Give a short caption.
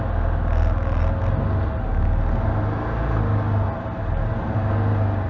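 Can-Am Defender HD10 side-by-side's V-twin engine running as it drives, a steady low rumble with a steady whine above it, heard from inside the cab.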